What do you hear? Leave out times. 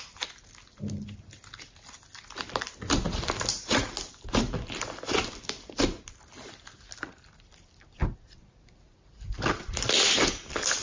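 Fluffy slime being squeezed, stretched and folded by hand, giving irregular crackling, crinkling and tearing sounds.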